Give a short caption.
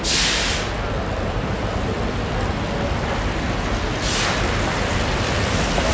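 Track bicycles circling a wooden velodrome track.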